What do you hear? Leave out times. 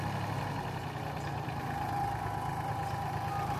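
VST mini tractor's diesel engine running steadily while the tractor drives through the crop with the boom sprayer working.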